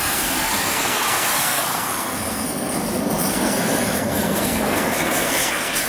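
Radio-controlled model jet's engine running as the plane rolls across grass on its takeoff run: a steady rushing noise under a thin high whine that dips in pitch and rises again.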